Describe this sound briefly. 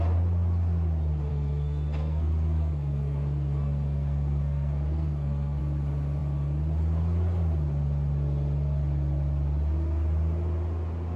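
A compact loader's engine runs steadily.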